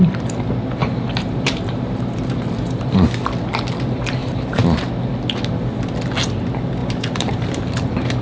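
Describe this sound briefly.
Close-miked chewing and wet mouth clicks of people eating baked chicken and corn on the cob, the clicks scattered and irregular over a faint steady low hum.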